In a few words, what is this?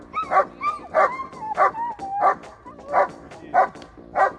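dog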